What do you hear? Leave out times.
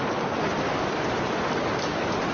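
Steady rain falling on a window, an even hiss with scattered sharp ticks of single drops striking.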